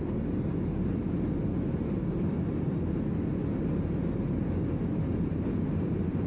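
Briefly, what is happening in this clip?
Steady engine and airflow noise of a jet airliner, heard inside the cabin from a window seat over the wing.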